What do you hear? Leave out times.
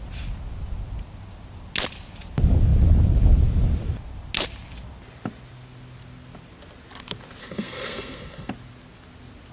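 Air Arms S400 Carbine, a .177 PCP air rifle, firing four single shots, each a sharp crack.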